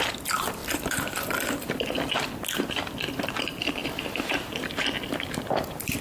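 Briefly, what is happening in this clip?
Eating sounds: chewing lobster claw meat and Thai green papaya salad.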